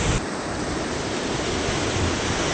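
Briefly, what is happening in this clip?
Sea surf washing steadily onto a rocky shore.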